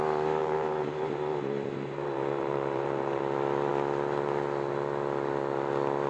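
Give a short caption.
A go-kart engine heard onboard at racing speed. Its pitch climbs steadily on the straights and drops sharply into the corners several times.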